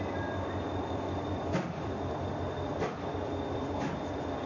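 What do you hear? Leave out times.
Train standing at a station platform with an engine idling in a steady hum.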